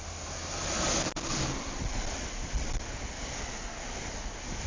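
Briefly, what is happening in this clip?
Amtrak Acela Express electric trainset approaching and running through the station at speed.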